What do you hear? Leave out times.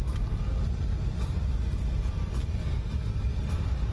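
Steady low rumble of a car driving on an unpaved road, heard from inside the cabin: engine and tyre noise.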